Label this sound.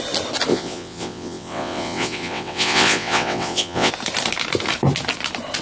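plastic bag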